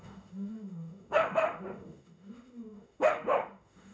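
Black pug puppy barking at wild animals on the television: two quick double barks, about two seconds apart.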